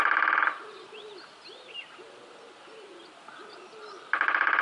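Woodpecker drumming: two short, very rapid rolls of beak strikes on wood, about four seconds apart. Faint small-bird calls can be heard between them.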